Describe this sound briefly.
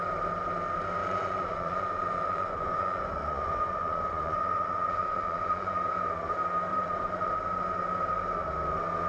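Blade 350 QX quadcopter's four electric motors and propellers in flight, heard up close from on board as a loud, steady high whine with a lower hum. The pitch wavers slightly as the throttle shifts.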